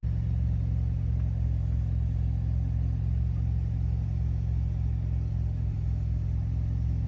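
A 2018–2022 Toyota Camry idling steadily, a low, even engine hum that cuts in abruptly a moment after the start.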